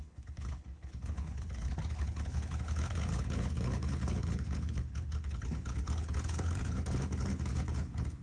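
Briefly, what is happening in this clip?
BMW E30 325i's straight-six engine running just after being started, heard close to its dual exhaust tips.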